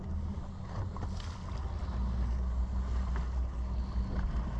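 Boat engine running steadily as the boat moves forward, with water washing along the hull and wind buffeting the microphone.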